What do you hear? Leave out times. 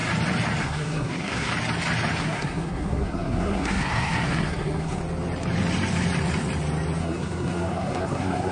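Heavy stump grinder running under load, its engine humming steadily while the spinning toothed disc chews into a tree stump.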